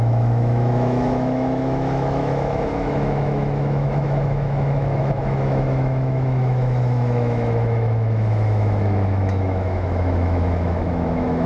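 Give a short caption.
Race car engine heard from inside the cockpit, pulling hard around the track.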